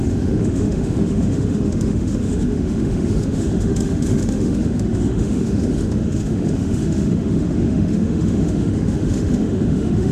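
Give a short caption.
Cabin noise of a Boeing 737 Next Generation airliner touching down and rolling out.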